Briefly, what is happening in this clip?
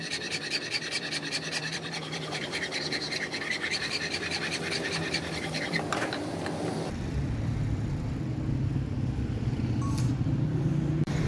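Hand file rasping back and forth on a steel knife blade cut from a car suspension spring, which is clamped in a bench vise. The filing comes in two long bouts of rapid strokes with a short break between.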